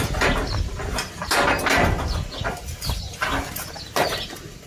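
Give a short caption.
Metal parts of a truck wheel hub knocking and clunking as they are handled and fitted.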